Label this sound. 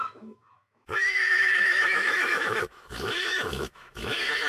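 horse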